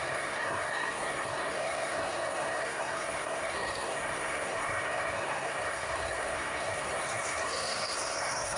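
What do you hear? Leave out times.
A Boeing 757-300's jet engines at taxi power, heard from a distance as a steady rush with a faint whine. Insects keep up a constant high chirping in the grass.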